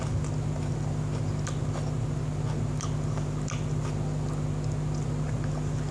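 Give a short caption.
A person chewing a mouthful of sandwich, with a few soft mouth clicks and smacks.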